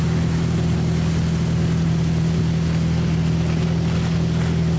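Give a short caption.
A wake-surf boat's engine running at a steady speed with a constant low drone, over the hiss of the churning wake.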